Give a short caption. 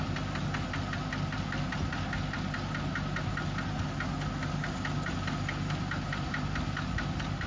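Single-cylinder diesel engine of a Kubota two-wheel walking tractor idling with a steady, rapid knocking beat.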